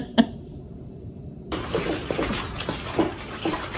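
Miniature schnauzers eating from slow-feed bowls, one plastic and one steel: faint, irregular small clicks and rustles of food and muzzles against the bowls. A few sharper short clicks come right at the start.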